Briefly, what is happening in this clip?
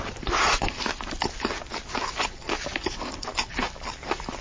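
Close-miked crunching and chewing of crispy fried chicken.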